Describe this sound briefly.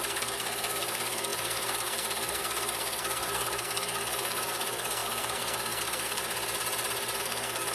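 Home-movie film projector running with a steady, even mechanical clatter as the film feeds through.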